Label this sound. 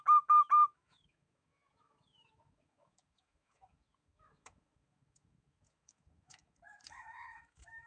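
zebra dove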